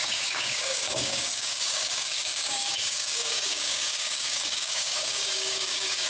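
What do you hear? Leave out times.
Chicken leg pieces frying in a little oil in a nonstick wok, a steady sizzle.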